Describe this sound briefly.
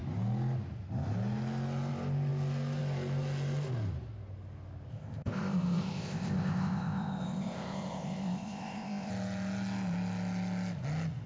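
Mud-bog pickup truck engine run hard at high revs through the mud pit, its pitch dropping and climbing back several times as the throttle is lifted and reapplied, with a wash of tyre and mud noise over it.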